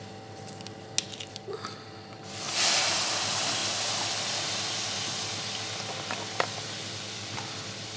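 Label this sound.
sizzling milk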